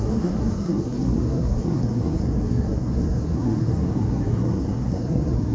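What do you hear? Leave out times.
Hot air balloon's propane burner firing in one long continuous burn.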